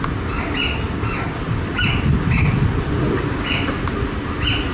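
Asian small-clawed otters chirping: short, high-pitched peeping calls repeated roughly every second.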